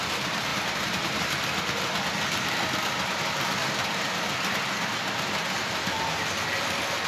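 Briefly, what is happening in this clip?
Vintage Märklin HO model trains running on metal track: a steady, even running noise of the small electric locomotive motors and the metal wheels rolling over the rails.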